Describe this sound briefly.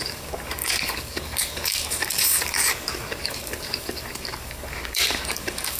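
Close-miked chewing of stir-fried chow mein noodles and chicken.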